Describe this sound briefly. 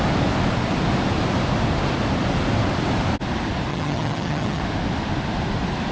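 River rapids and a wide, low waterfall rushing and pouring over rock ledges: a loud, steady rushing of white water that changes abruptly a few times in tone and strength.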